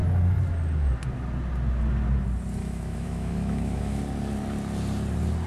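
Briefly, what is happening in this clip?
Ferrari sports car engines, including an F430 and a 458 Italia V8, running on a street with their pitch rising and falling under throttle.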